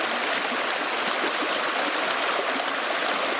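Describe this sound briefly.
Shallow rocky stream rushing and splashing steadily as it pours through a low wall of stacked stones.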